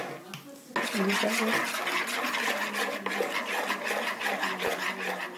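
A teaspoon stirring caster sugar and yeast into water in a ceramic bowl, scraping round the bowl in quick repeated strokes. It pauses briefly, then clinks sharply against the bowl about a second in.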